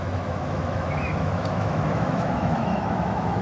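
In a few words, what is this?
vehicle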